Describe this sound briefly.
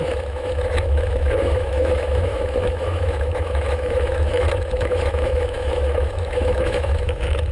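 Off-road vehicle engine running at a steady pitch, with wind rumbling on a handlebar-mounted action camera and occasional knocks from bumps in the trail.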